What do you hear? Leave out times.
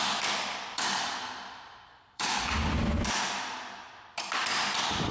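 Cinematic soundtrack percussion: a series of sharp struck hits in an uneven rhythm, each ringing out in a long reverberant tail.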